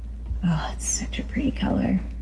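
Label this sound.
whisper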